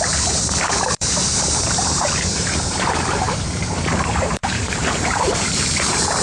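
Feet wading through shallow water on a flooded trail: irregular splashing and sloshing with each step, over a steady hiss. The sound cuts out for an instant twice.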